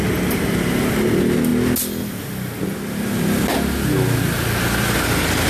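A motor vehicle's engine running nearby as a steady low rumble, with two sharp clicks, one about two seconds in and one near the middle.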